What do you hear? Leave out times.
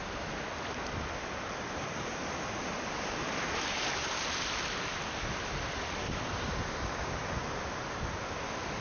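Sea surf: waves breaking and washing in a steady rush, with louder surges of breaking water several times.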